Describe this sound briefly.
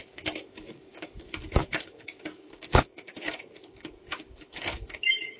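Many small metallic clicks and ticks as a two-prong transfer tool lifts stitches and sets them onto the metal needles of a domestic knitting machine. The carriage is run across the needle bed in three loud rushing passes.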